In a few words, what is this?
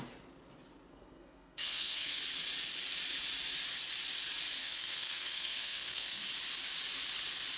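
frying burger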